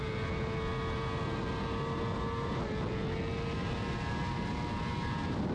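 Sport motorcycle engine running steadily at high revs under load through a corner, its pitch dipping briefly about two and a half seconds in, with wind rush over a helmet-mounted microphone.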